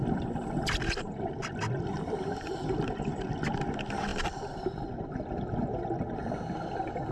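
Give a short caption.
Underwater sound around a diver: a steady rushing of water.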